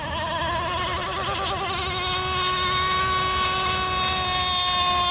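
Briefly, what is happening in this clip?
CMB .91 two-stroke nitro engine of an RC outrigger racing boat running at high speed, a high-pitched whine.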